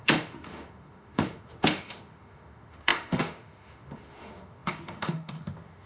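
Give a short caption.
A plastic anti-theft security tag and a metal formula tin clicking and knocking as the tin is fitted into the tag and handled on a wooden tabletop: about ten irregular sharp clicks and knocks, some with a dull thud.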